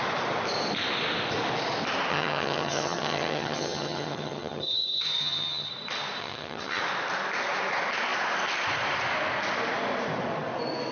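Indoor volleyball in a reverberant sports hall: ball hits and sneaker squeaks on the court floor under players' shouting. About four and a half seconds in, a short blast of the referee's whistle ends the rally.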